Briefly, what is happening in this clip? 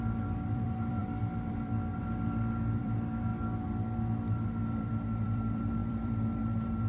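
Cabin sound of a Boeing 767-300ER climbing out after takeoff, heard from a window seat over the wing: its Rolls-Royce RB211 turbofan engines running at high thrust as a steady loud rumble, with several steady whining tones held over it.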